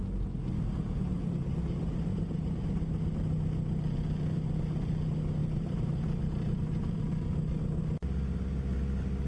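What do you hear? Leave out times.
Renault four-cylinder inverted inline engine of a Stampe SV4 biplane running at takeoff power, heard from the open cockpit over propeller and wind noise.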